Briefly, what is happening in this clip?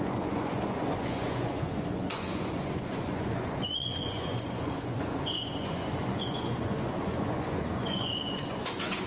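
Steady rumbling noise of a metro station.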